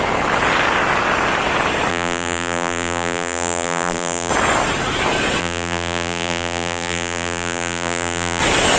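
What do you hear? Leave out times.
Steady road noise from the back of a moving motorbike in city traffic: the bike's engine and the rush of air and tyres blended with the surrounding cars.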